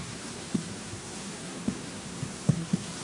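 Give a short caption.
Marker pen writing on a whiteboard: a few faint, irregular soft taps over a low steady hum.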